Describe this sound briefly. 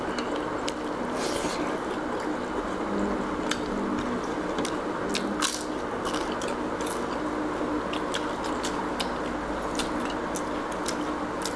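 Close-up eating sounds of chicken curry and rice: many short wet clicks and smacks of chewing, scattered irregularly, over a steady background hum.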